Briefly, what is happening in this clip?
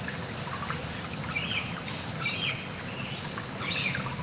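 Creek ambience heard through an underwater camera: a steady low rush of water, with a scatter of short high chirps and clicks.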